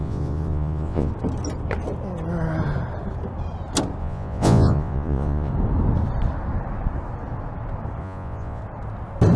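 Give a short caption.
The fire engine's Detroit 6V92 two-stroke V6 diesel idles with a low steady hum.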